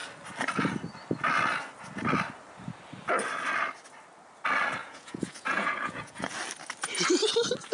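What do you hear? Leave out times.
Dog vocalising in short bursts while tugging at a plush toy.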